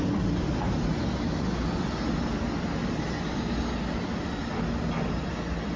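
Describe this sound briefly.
JR West 500-7000 series Shinkansen pulling out and running away along the platform track.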